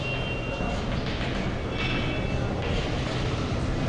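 Chalk scratching and tapping on a blackboard as a diagram is drawn, with a couple of short high squeaks, over a steady low background rumble.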